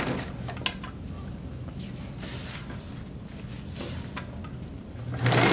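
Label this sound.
sewing machine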